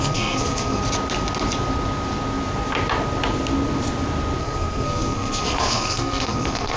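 Comic book's paper pages being handled and turned, rustling and crackling in three short spells, over a steady high hum and hiss.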